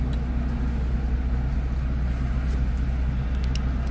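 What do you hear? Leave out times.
A vehicle engine idling: a steady, even low rumble.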